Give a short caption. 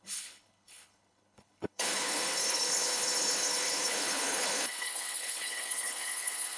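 A few light handling knocks.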